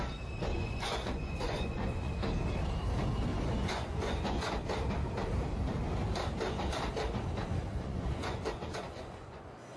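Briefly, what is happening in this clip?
Subway train running on rails.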